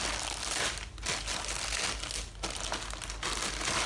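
Plastic shipping bag and packaging rustling as it is handled and opened and its contents pulled out, in a series of uneven rustles, loudest about a second in and near the end.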